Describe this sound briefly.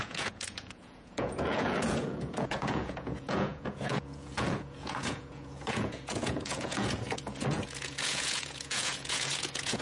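Plastic zip-top freezer bags being handled and sealed: crinkling plastic and quick runs of clicks as the zipper seal is pressed shut, with frozen fruit pieces dropping into a bag.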